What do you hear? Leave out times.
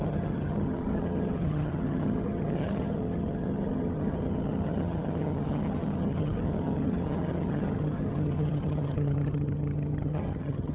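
Kawasaki KX450 dirt bike's four-stroke single-cylinder engine under way, its revs rising and falling again and again as it is ridden.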